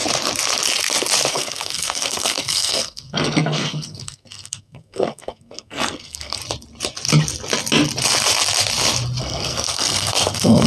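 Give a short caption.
Black plastic parcel wrapping and clear packing tape being crinkled and peeled off by hand: irregular rustling and short tearing sounds with brief pauses.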